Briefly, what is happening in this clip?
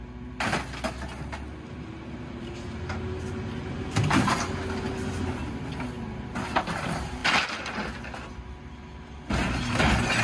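McNeilus rear-loader garbage truck taking on a load of bulky junk: repeated clattering, cracking crashes as items are thrown into the hopper and break, over the engine's steady idle.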